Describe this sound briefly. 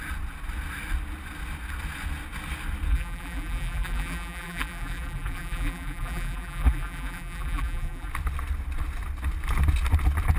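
Wind rumbling over an action camera's microphone on a fast mountain-bike descent, with the bike clattering and knocking over rocks and rough trail surface.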